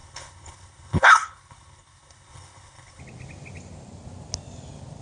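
A small long-haired dog barks once, a single short sharp bark about a second in.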